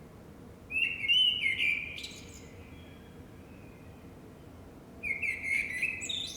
I lived here for 15 yearsand one morning i woke up with this beautifull blackbird from the tree behind the house
Noord-Holland, Nederland